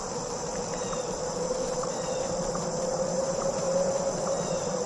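Steady high-pitched insect trilling of a summer forest, with a steady low hum beneath it.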